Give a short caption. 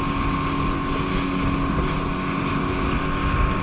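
Rigid inflatable boat running at speed, about 28 mph: a steady engine note under the rush of spray along the hull.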